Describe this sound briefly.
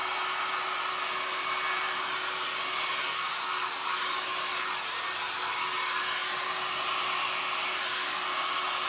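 Small Babyliss travel hair dryer running steadily, a continuous rush of air over a steady motor hum, blowing out wet acrylic paint.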